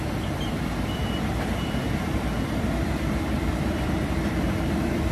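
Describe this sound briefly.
Heavy diesel construction machinery and a low-bed trailer truck running steadily, with a reversing alarm beeping.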